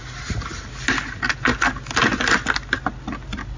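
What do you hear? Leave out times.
A plastic single-serve protein powder sachet crinkling and rustling in the hand as the powder is shaken out of it.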